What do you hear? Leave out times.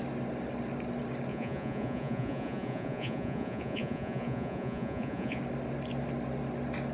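Steady low electrical hum with a few faint, scattered soft clicks.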